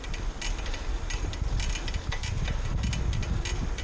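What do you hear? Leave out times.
Wind rumbling on the microphone of a camera riding on a moving bicycle.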